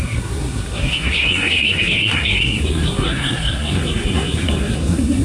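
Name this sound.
bird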